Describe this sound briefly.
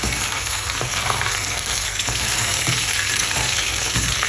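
Fish frying in hot oil in a wok, sizzling steadily, with a few sharp knocks of a metal ladle against the pan.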